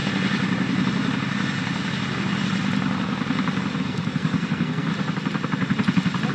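CH-47 Chinook tandem-rotor helicopter running close by as it settles onto the ground, its rotors giving a steady roar with a fast, regular blade thump that grows more pronounced in the second half.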